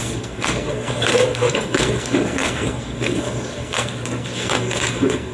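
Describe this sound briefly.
Close-miked chewing of a mouthful of raw, uncooked white rice.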